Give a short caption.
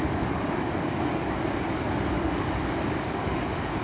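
Ocean surf on a flat sandy beach: small waves breaking offshore and washing up over the sand, a steady rushing noise with a low rumble.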